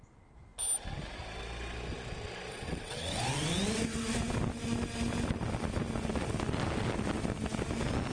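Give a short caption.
A drone's motors and propellers heard through its own onboard camera. After two short beeps.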